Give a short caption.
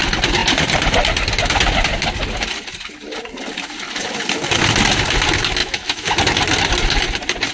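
Domestic pigeons flapping their wings in two long spells of rapid beating, with some cooing, as they are caught and moved by hand on the loft shelves.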